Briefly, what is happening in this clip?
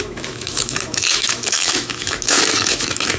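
Foil trading-card packs being torn open and crinkled by hand: repeated, irregular crackling and tearing of the foil wrappers.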